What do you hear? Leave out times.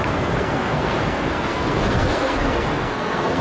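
Ganga whitewater rapids rushing and churning around an inflatable raft, a steady loud rush of water, with wind on the microphone.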